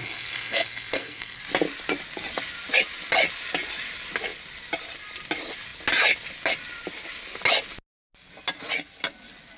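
Beans, peas and masoor dal frying in hot oil in a metal kadai with a steady sizzle, while a metal spoon stirs them, scraping and clinking against the pan at irregular moments. The sound drops out briefly about eight seconds in and comes back quieter.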